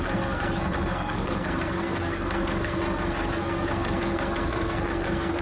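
A vehicle engine idling steadily, with a constant high-pitched buzz running over it.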